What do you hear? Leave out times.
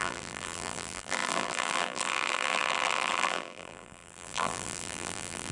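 A harsh mechanical rasp of metal parts moving against each other as the truck frame is shifted on a two-post lift's arms.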